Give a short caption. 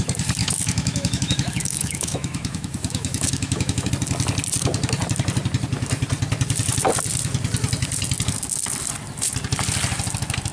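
A small engine running steadily with a rapid, even pulse, under the rustle and crackle of a wet cast net being handled and small fish being dropped into a plastic sack.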